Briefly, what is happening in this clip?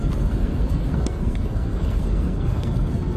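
Rain falling on garden plants: a steady hiss with many irregular sharp ticks of drops striking leaves, over a low steady rumble.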